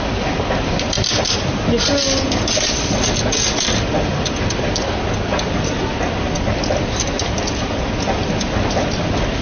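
Train station ambience: a steady low rumble with indistinct voices, and a flurry of sharp clicks and clatter from about one to four seconds in, with scattered lighter clicks after.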